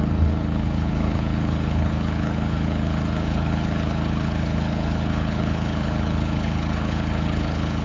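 Portable generator running steadily, a constant engine hum, charging the batteries of a sailboat's electric drive motor to extend its range. It fades out at the very end.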